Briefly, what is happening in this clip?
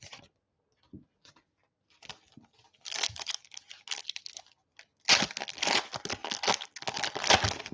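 Foil trading-card packs being torn open and their wrappers crinkled, in about six bursts of crackling with short pauses between.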